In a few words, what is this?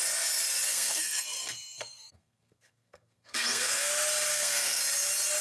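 miter saw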